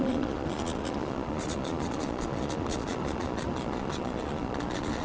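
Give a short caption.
Brush pen writing on a stiff shikishi card: many short pen strokes, one after another, as characters and a signature are written.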